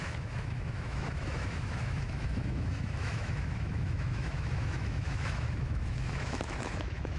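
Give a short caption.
Strong wind buffeting the microphone over the rush and splash of water along a sailing trimaran's hulls as it sails fast in a breeze, with frequent short splashes.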